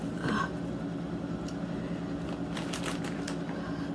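A short vocal sound about half a second in, then a quick cluster of crinkles and clicks near the end as a foil snack bag is picked up, over a faint steady hum.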